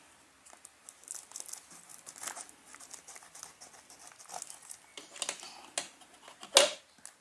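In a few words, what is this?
plastic packaging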